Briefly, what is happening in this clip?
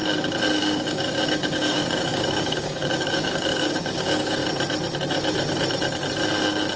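Metal-cutting circular cold saw running and cutting through a metal bar clamped in its vise: a steady whine of several tones over a dense grinding noise.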